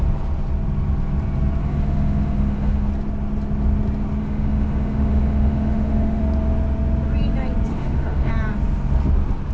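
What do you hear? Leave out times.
Motorhome driving on the highway, heard from inside the cab: a steady low drone of engine and road noise.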